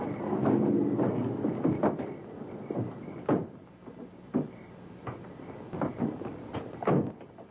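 A series of about ten irregular knocks and thuds over several seconds, the loudest about three seconds in. A low droning chord fades out under the first few.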